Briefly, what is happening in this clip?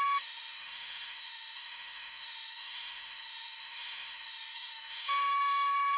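Pocket NC v2-50 desktop five-axis mill cutting an aluminium housing, its sound played at twenty times speed so it becomes a loud, steady, high-pitched whine of several tones.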